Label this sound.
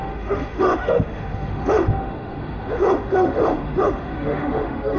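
dog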